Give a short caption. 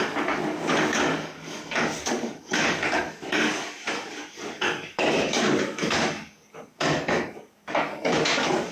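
Dishwasher's lower wire dish rack rolled out on its rails and lifted out, with irregular rattles, clatters and knocks of metal and plastic handling.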